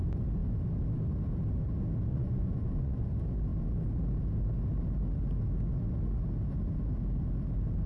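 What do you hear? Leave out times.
Steady loud cabin roar of a Boeing 737 on its descent to land, heard from a seat over the wing: engine noise and rushing air with a faint steady whine above it.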